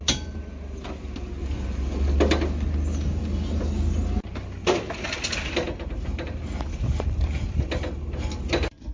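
Hand tools knocking and clanking against a boat's propeller and shaft as the props are being taken off, several separate sharp metal knocks over a steady low rumble.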